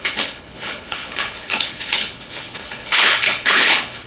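Paper rustling and crinkling in short scrapes as a greeting card is worked out of a tight paper envelope, with two louder rustles a little over three seconds in.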